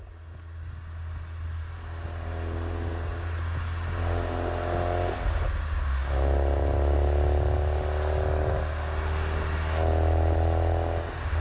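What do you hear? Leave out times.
Ford Focus RS MK3 exhaust heard at the tailpipes while driving, from its turbocharged 2.3-litre four-cylinder: a deep drone with the engine note climbing again and again as the car pulls through the gears.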